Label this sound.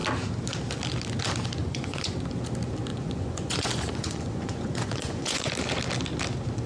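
plastic packaging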